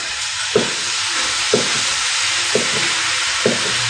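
Wheat-gluten strips sizzling in a hot oiled frying pan, the sizzle jumping up about a third of half a second in as the liquid seasoning hits the pan. Chopsticks knock against the pan about once a second as the strips are stirred.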